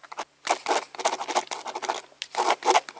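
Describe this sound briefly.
Stylus scratching across a drawing tablet in a quick run of separate strokes, sketching and colouring, over a faint steady hum.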